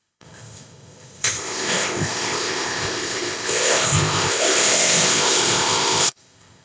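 Countertop blender switched on about a second in, running steadily for about five seconds as it blends mint and moringa leaves in water, then cut off suddenly.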